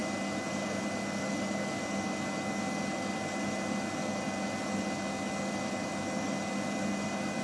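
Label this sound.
machine hum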